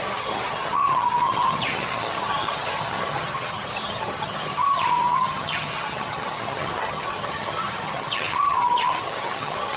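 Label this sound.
zebra dove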